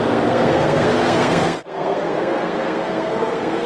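Dirt-track race cars running on the oval, heard at a distance as a steady noisy drone. The sound cuts off abruptly about one and a half seconds in and resumes slightly quieter with the next field of cars.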